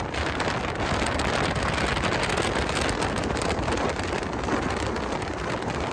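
Wind rushing and buffeting the microphone with road noise from a moving car, a loud steady rush.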